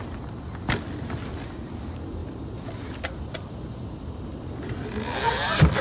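Talaria xXx electric dirt bike: the electric motor whines up in pitch as the rider accelerates, and the tyres and suspension knock loudly twice near the end as the bike climbs onto the ramp. There is a single sharp click about half a second in.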